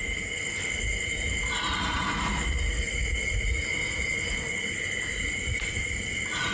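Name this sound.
elephant breathing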